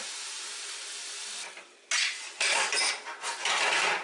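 A metal spoon stirring and scraping chopped pineapple and sorrel in a stainless steel sauté pan, a run of sharp clinks and scrapes starting about halfway through. Before that there is a steady low hiss.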